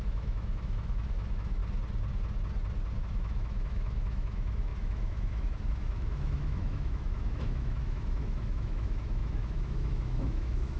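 Bus engine (Hyundai diesel) running at low speed, heard from inside the cabin, with a steady low drone and body rattle throughout. The sound drops out completely for a moment near the end.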